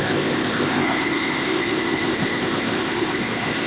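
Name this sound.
train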